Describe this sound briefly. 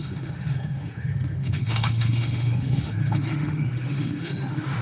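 Dry, gritty clay cakes crushed and crumbled in the hands.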